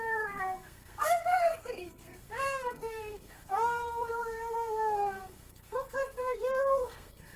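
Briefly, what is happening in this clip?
A high voice wailing in long, wavering cries.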